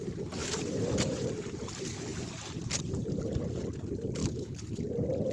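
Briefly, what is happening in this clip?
Sea water sloshing against an outrigger boat's hull and bamboo outrigger.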